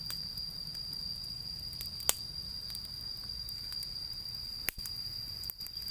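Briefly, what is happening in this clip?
Crickets trilling steadily on one high pitch, with scattered sharp crackles.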